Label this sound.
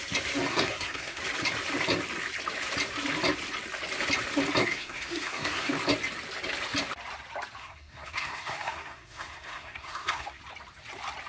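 water pouring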